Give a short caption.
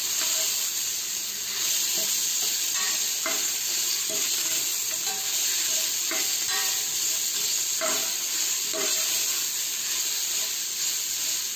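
Onions, green chillies and ginger-garlic paste sizzling in hot oil in an open pressure cooker, stirred with a spoon that scrapes the bottom of the pot in repeated short strokes over a steady hiss.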